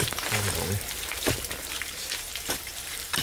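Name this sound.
knock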